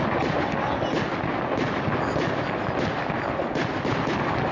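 Aerial fireworks going off overhead: a dense run of sharp bangs and crackles in quick, irregular succession, several a second.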